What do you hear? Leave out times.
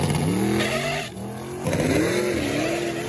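Twin-turbo Camaro's engine revving in repeated surges as the car spins off the line.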